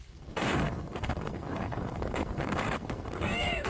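Wind buffeting the camera's microphone in a loud, rough rumble that starts about half a second in. Near the end a person's voice gives a short call that rises and falls.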